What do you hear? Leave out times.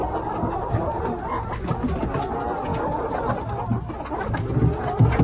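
A flock of brown laying hens clucking without pause, excited at feeding time, with scattered light taps.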